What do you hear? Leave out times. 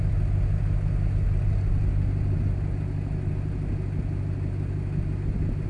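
Pickup truck engine running steadily during a recovery-strap pull in soft sand.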